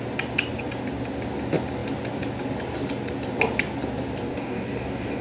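Light clinks and ticks of a utensil against a dish, a quick scatter of small clicks with a couple of louder knocks about one and a half and three and a half seconds in, over a steady low hum.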